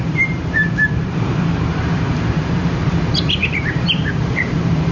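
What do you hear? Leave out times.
Male green leafbird (cucak ijo) singing in two short bursts.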